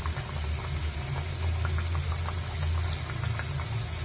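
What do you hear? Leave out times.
Shankarpali dough pieces deep-frying in hot oil in a kadhai: a steady sizzle and bubbling crackle with small scattered pops, over a steady low rumble.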